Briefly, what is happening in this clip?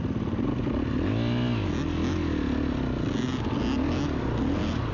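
Dirt bike engine running hard under load, its pitch rising and falling over and over as the throttle opens and closes on rough ground.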